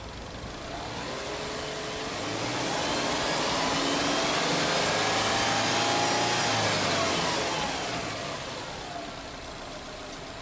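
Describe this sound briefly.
2004 Subaru Legacy 2.0 GT spec.B's turbocharged EJ20 flat-four idling with the bonnet open.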